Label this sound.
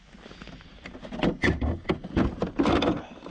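engine cover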